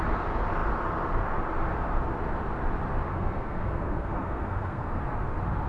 Ringaudai, Lithuania - Highway traffic, side rails
Composite stereo field and dual contact microphone recording of highway traffic. Contact microphones capture droning and reverberating side rails, as the cars and trucks are passing by. Recorded with ZOOM H5.